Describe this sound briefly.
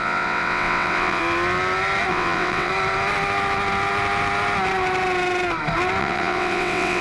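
Middleweight superbike engine running hard while the bike is ridden at speed, its pitch sliding down as it slows for corners and climbing again under acceleration.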